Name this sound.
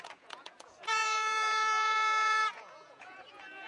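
crowd cheering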